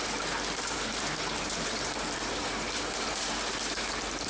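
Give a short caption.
Steady light rain falling, with individual drops striking close by now and then.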